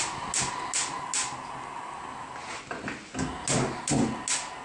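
Gas hob's spark igniter clicking as the burner is lit: a run of four sharp clicks, then a pause of about two seconds, then four more, about two and a half clicks a second.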